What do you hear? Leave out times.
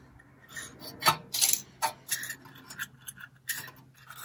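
Scattered clicks, scrapes and plastic creaks from hands taking apart a vintage Tonka toy pickup: the brittle plastic interior insert being pulled out and a screwdriver prying at the rusty steel body.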